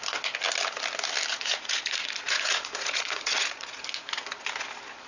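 Foil wrapper of a World of Warcraft trading-card booster pack crinkling as it is pulled open and the stack of cards is drawn out: quick, irregular crackles that thin out toward the end.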